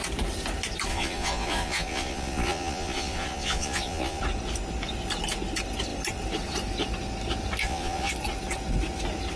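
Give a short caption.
Close-up eating sounds: chewing.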